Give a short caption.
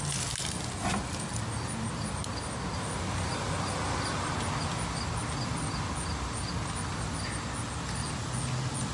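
Crickets chirping in a fast, steady high-pitched pulse over a low steady rumble.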